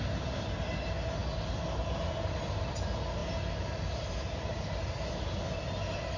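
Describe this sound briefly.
Autorack cars of a fast CSX freight train rolling past at high speed: a loud, steady roar of steel wheels on rail with a constant ringing tone riding above it.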